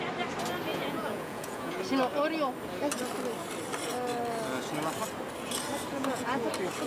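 Metal spatulas clinking and scraping on a steel rolled-ice-cream cold plate as ice cream is picked at and chopped, with a few sharp clinks scattered through. Background chatter of people talking runs underneath.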